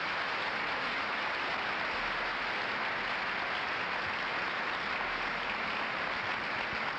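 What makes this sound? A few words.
audience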